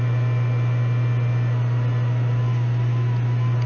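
Steady low electrical hum with a soft hiss over it: the running noise of micro-soldering bench equipment.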